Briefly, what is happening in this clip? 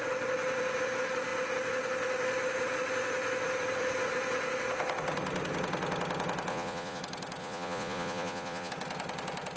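Pullmax reciprocating sheet-metal machine running on long stroke and slow speed, its beading dies stroking rapidly and steadily.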